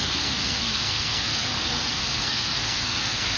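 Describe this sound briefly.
Steady rush of falling water from a waterfall and the overflow pouring over a small concrete weir.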